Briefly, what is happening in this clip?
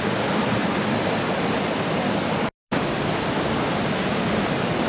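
Minoh Falls waterfall and its rocky stream, a steady rush of falling and running water.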